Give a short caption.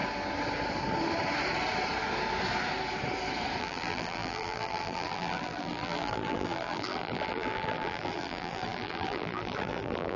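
Kobelco SK210LC-10 long-reach excavator running steadily while digging, with a constant engine drone and a steady whine.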